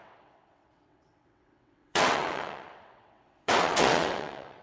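Three shots from a .223/5.56 mm Bushmaster rifle: one about two seconds in, then two in quick succession near the end, each echoing off the indoor range's concrete walls. The tail of an earlier shot fades away at the start.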